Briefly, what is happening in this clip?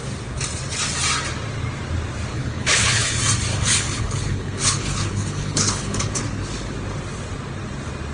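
Steady low hum of kitchen machinery, with several short scraping and rustling sounds.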